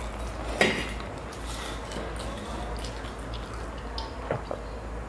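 Close-miked eating sounds: fingers working noodles and chewing, with drinking from steel tumblers. A few sharp knocks, the loudest about half a second in, as the metal tumblers are handled on the table.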